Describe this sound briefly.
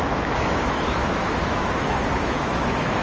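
Steady outdoor background rumble, strongest in the low range and even throughout, with a few faint, brief high chirps.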